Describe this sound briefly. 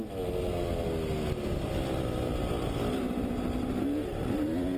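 Dirt bike engine heard from on the bike, revving up and down over and over as it is ridden. Its pitch climbs in repeated sweeps and drops off sharply several times, over a constant low rumble.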